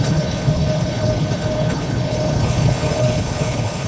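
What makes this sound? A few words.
shop machine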